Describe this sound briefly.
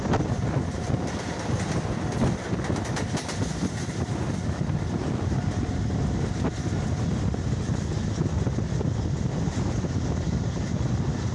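Passenger train coaches running at speed, heard from a coach window: a steady rumble and clatter of wheels on rail, with a few sharper knocks over rail joints and wind rushing past the microphone.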